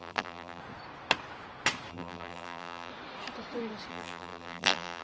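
Honour guards' boots striking the stone paving in slow ceremonial march step: five sharp heel strikes, roughly a second apart at first, then a pause of about three seconds before the last. Low crowd chatter runs underneath.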